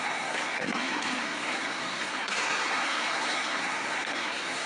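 Ice hockey skates scraping and carving on the ice with light clicks of a stick on the puck, and one sharp crack about two and a half seconds in that echoes round the rink.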